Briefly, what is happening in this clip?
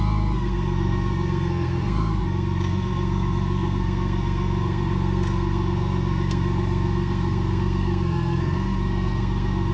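Campagna T-Rex's BMW six-cylinder engine idling steadily, its note shifting slightly a few times.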